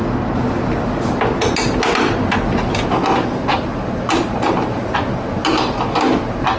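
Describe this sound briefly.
Hand wrench working bolts on a steel wagon's undercarriage: short metallic clicks and clinks at irregular intervals, some in quick runs of two or three.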